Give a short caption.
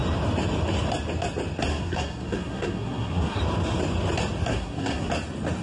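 Freight train of covered hopper cars rolling past close by: steel wheels clacking over rail joints, with a steady rumble and frequent sharp clicks.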